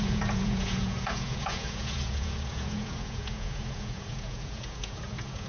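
Cubed pork sizzling as it is sautéed in a nonstick wok, stirred with a wooden spatula that knocks and scrapes against the pan a few times in the first two seconds. A low steady hum runs underneath.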